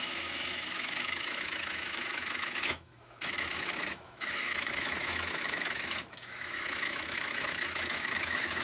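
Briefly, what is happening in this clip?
A bowl gouge cutting into a spinning locust blank on a wood lathe: a continuous rough shearing hiss of wood being roughed out, broken by several short pauses where the tool comes off the wood.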